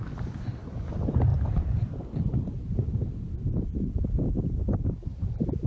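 Wind buffeting the camera's microphone: an uneven, gusting low rumble.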